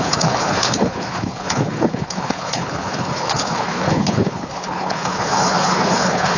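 Outdoor ambience with wind on the microphone, a steady low hum that grows a little stronger in the second half, and scattered clicks and knocks.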